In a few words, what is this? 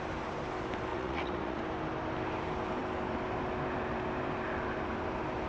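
hum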